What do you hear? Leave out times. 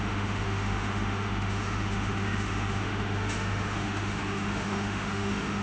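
Steady low engine hum, like a motor vehicle idling nearby.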